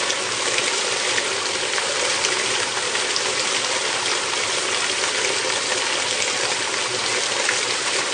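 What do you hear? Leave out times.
Steady rush and splash of a small rocky jungle stream running over stones.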